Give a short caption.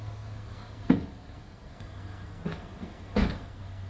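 Street sounds.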